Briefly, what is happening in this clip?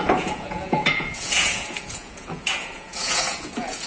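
Chain hoist being worked by hand to lift a truck engine: the chain rattles and clinks in repeated pulls, with sharp metal clicks between them.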